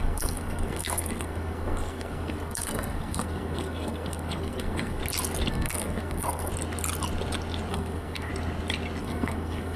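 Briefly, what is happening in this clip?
A person chewing a mouthful of toasted sandwich close to the microphone: irregular wet mouth smacks, clicks and soft crunches. A steady low hum runs underneath.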